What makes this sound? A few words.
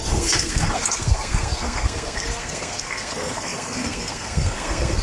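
running water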